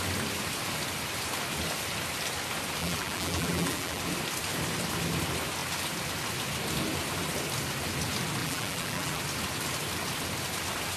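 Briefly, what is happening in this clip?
Steady rain falling.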